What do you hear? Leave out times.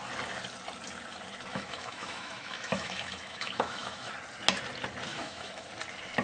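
Wooden spoon stirring beef tripe in a thick tomato sauce in a pot, scraping and knocking against the pot, over a sizzle.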